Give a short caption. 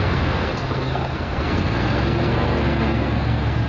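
Boat motor running steadily, a low hum under a rushing wash of noise.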